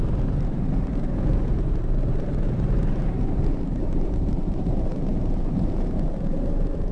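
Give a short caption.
Mi-35 helicopter in flight, heard from inside the cockpit: a loud, steady, low noise from its rotor and twin turboshaft engines.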